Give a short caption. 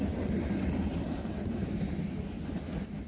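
Freight cars of a long mixed freight train rolling past close by, a continuous rumble and clatter of steel wheels on rail.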